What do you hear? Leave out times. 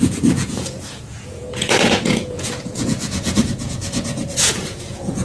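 Crayon scratching on paper in quick back-and-forth shading strokes, faint.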